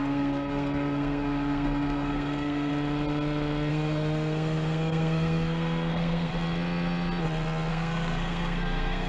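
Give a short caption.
Sport motorcycle engine heard from onboard at track speed.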